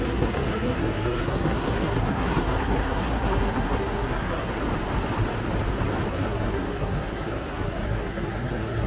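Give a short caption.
Creek water rushing and churning over a small drop into whitewater, a steady rush.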